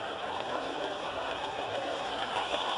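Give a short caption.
Garden-scale model freight train running on the garden layout's track: a steady rolling noise of its wheels on the rails that grows gradually louder.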